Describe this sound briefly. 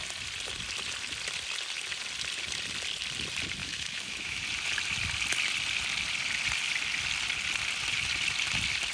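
Chunks of raw lamb sizzling as they fry in hot fat in a large wide pan over a wood fire.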